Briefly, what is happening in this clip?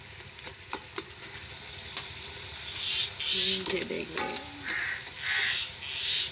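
A metal ladle stirring and tapping in an aluminium cooking pot of simmering curry masala, with a few sharp clinks.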